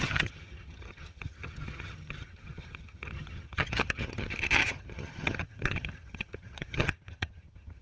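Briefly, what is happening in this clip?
Handling noise on a GoPro camera held in the hand: irregular bursts of rubbing and scraping against the housing, with scattered knocks and clicks between them.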